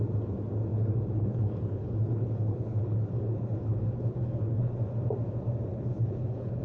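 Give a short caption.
Alstom Citadis 302 tram heard from inside the passenger saloon while running: a steady low rumble with scattered sharp clicks.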